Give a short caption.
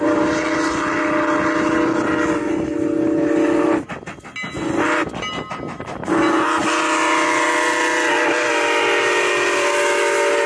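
Steam locomotive whistle sounding for a road grade crossing: a long blast, a brief one.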